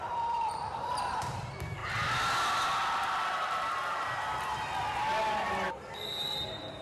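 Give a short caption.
Players and spectators shouting and cheering in a gymnasium during a volleyball rally, with the ball being hit and sneakers squeaking on the hardwood court.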